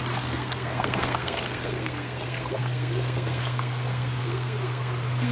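Water splashing and slurping as a crowd of koi feed at the pond surface, a dense scatter of small splashes and sucks, over a steady low hum.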